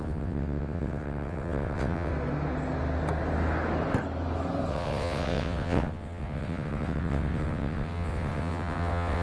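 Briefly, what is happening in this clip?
A car engine running steadily, its hum shifting in pitch now and then.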